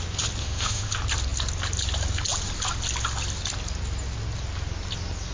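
White-tailed deer wading through a shallow creek, their hooves splashing in a run of irregular sloshes and drips that thin out after about four seconds, over a low steady hum.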